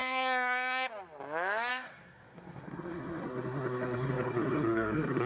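Snowmobile engine revving hard, the revs dropping and climbing again about a second in, then building louder as a sled rides in close through deep powder, with a quick swoop in pitch near the end as it passes.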